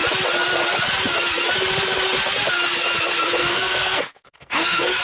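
Electric drill with a paddle mixer stirring a bucket of softened clay adhesive mortar, its motor running at a steady hum. It cuts out abruptly about four seconds in, runs again briefly and fades near the end.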